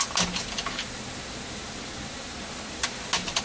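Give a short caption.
Irregular light clicks and clatters of small hard objects being handled on a workbench, coming in a few clusters.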